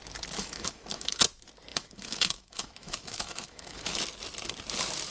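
Clear plastic bag crinkling and crackling as a rolled diamond-painting canvas is slid out of it. There are sharp separate crackles at first, then a denser, continuous rustle from about four seconds in.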